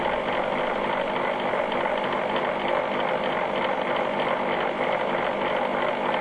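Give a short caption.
Small metal lathe running steadily, its motor and drive giving a constant hum of several tones, as it spins glass tubing for a flame-worked joint, with a handheld butane torch burning against the glass.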